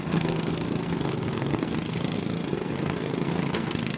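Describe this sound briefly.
Several riding lawn mower engines running with a steady drone as the mowers drive about the arena.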